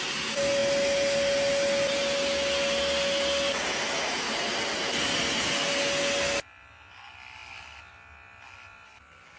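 Hose-fed pet grooming machine running: a loud, steady rush of air with a high whine over it, which stops suddenly about six seconds in. After that there is a much fainter steady sound.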